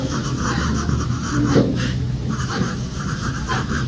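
Pen scratching faintly on paper in a run of short, irregular strokes as a word is handwritten.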